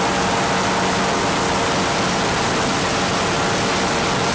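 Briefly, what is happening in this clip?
Light aircraft engine and propeller running steadily at cruise, heard on board with heavy wind rush over it.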